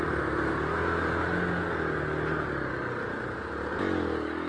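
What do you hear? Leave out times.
Hero Xpulse 200 4V's single-cylinder engine running under load as the motorcycle is ridden along a muddy trail, its revs rising and falling again and again.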